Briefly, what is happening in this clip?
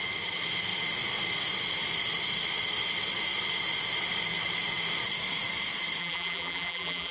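F-16 Fighting Falcon jet engines running on the ground, a steady loud whine made of several high tones over a rushing noise.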